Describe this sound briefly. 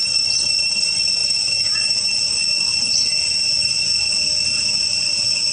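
Insects, such as crickets or cicadas, chirring in a steady, continuous high drone.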